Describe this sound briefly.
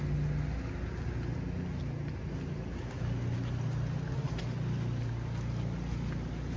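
Steady low rumble of vehicle engines and street traffic, with some wind noise.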